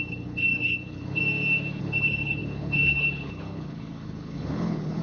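City Ranger 3070 tool carrier's engine running steadily while a high warning beeper sounds about five times at an even pace, typical of a reversing alarm. The beeping stops about three seconds in, and the engine sound fades out near the end.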